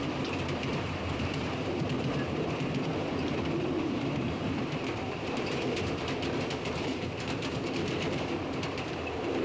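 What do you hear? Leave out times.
Passenger train running, heard from inside a railway carriage: a steady rumble with the rhythmic clatter of the wheels over the rail joints.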